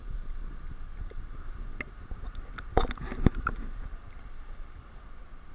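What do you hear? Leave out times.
Pool water lapping and sloshing against an action camera's waterproof housing held at the surface, a steady low rumble.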